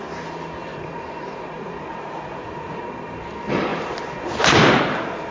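A PXG 0317 ST blade seven-iron swung through and striking a golf ball off a hitting mat, one sharp crack about three quarters of the way in, preceded by a short swish of the downswing. The strike is slightly off the toe yet sounds way better.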